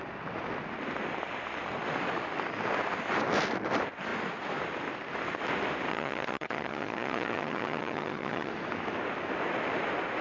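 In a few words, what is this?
wind noise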